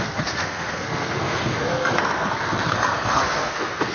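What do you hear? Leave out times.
A concrete house collapsing.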